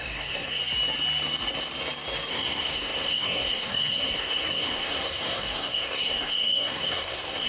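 Handheld electric mixer running at a steady speed, its beaters working a thick cream cheese and dulce de leche mixture in a glass bowl; a steady high-pitched motor whine.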